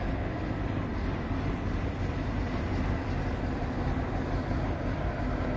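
Diesel engine of a KrAZ 6x6 truck idling steadily.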